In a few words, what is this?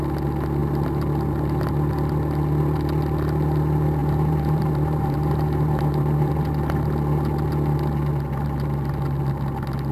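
motorbike engine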